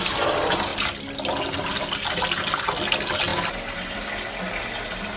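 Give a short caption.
Tap water running over purple cauliflower florets in a colander.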